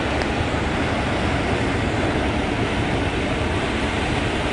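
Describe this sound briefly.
Steady roar of surf breaking against a rock and concrete breakwater, with a heavy low rumble.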